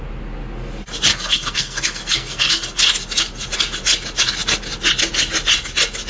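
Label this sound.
pepper grinder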